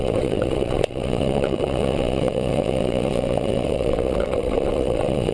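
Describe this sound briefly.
Suzuki V-Strom 650's 645 cc V-twin engine running steadily while riding a dirt track, its pitch shifting a little with the throttle.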